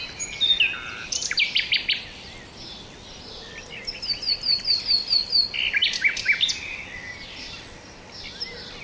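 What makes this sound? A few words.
bird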